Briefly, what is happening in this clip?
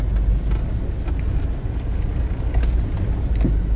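Car driving slowly over a rough forest dirt track, heard from inside the cabin.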